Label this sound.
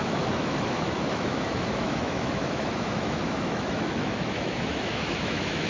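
floodwater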